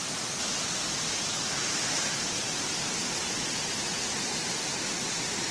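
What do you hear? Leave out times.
Steady rushing of river water pouring over low rock ledges and a small cascade.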